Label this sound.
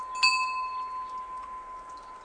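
wind bell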